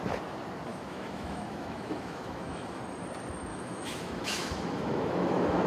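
City street traffic: a steady hum of vehicles with a short, sharp hiss about four and a half seconds in, then a vehicle growing steadily louder as it approaches near the end.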